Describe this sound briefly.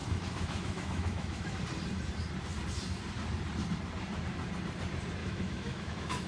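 Railway wagons rolling past in a steady low rumble, with the clickety-clack of wheels over rail joints, heard from inside a car.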